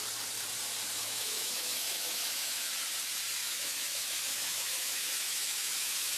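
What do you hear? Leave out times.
N gauge model trains running on the layout's track: a steady hissing rush of wheels on rail with a low, wavering motor hum.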